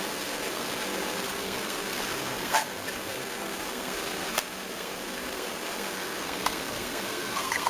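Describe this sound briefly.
Steady hiss on the line of a recorded 911 emergency phone call, broken by two short clicks.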